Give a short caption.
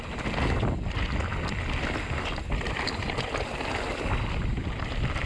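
Wind buffeting the microphone of a mountain bike's camera, with the tyres rolling over loose stone singletrack and the bike rattling and knocking over the rough ground.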